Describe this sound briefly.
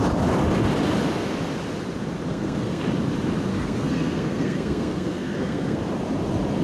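Sea surf breaking and washing up a sandy beach.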